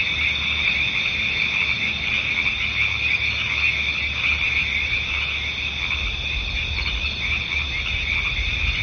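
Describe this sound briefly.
Steady chorus of frogs and insects, with continuous shrill trilling and fainter repeated croaks underneath.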